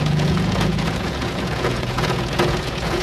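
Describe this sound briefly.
Steady rain.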